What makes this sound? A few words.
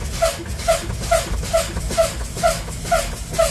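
air brake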